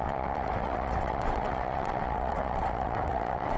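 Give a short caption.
Steady rush of wind over the microphone mixed with tyre and road rumble from a bicycle descending a road at speed.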